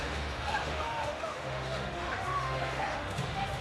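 Basketball game sound from the arena: a ball dribbled on the hardwood court over a steady crowd murmur, with scattered short squeaks and ticks. The sound drops out for an instant at the very start.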